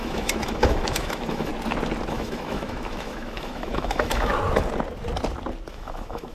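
E-mountain bike rolling along a rough track: steady tyre and wind rumble with frequent small clicks and rattles from the bike and the ground.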